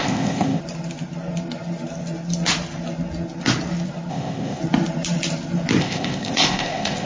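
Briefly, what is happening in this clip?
Wood fire of burning logs crackling, with irregular sharp pops and snaps, a few of them much louder than the rest. A faint steady low hum runs underneath.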